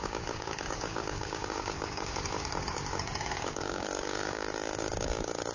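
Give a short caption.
Small two-stroke bicycle engine kit running under way.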